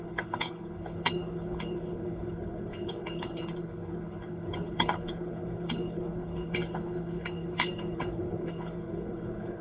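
Small metal parts of a KitchenAid stand mixer's gear train clinking and clicking as they are handled and fitted together, in irregular sharp clicks, some with a short ring, over a steady low hum.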